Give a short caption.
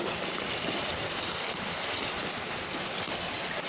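Soft rustling and crackling of moss and forest litter.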